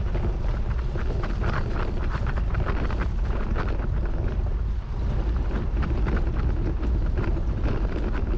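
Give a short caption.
Steady low rumble of a vehicle on the move, with wind buffeting the microphone throughout.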